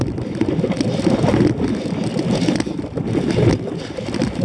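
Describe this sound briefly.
A cyclocross bike ridden over the course, picked up by a camera on its handlebars.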